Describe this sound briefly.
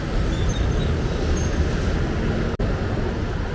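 Steady city street traffic noise, a continuous hum of passing cars and other vehicles.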